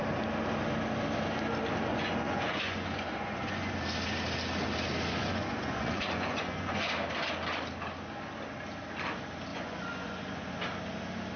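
Komatsu excavator's diesel engine running steadily while its grapple claw crushes a Volvo 240's body, with crunching and cracking of sheet metal busiest from about one and a half to seven and a half seconds in, then a few single sharp cracks.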